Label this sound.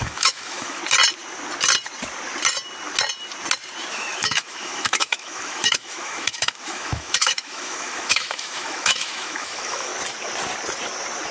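hoe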